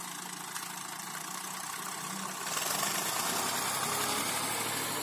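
Massey Ferguson tractor's diesel engine running under load as it tows a wood-laden trolley on a rope; the engine grows louder about three seconds in.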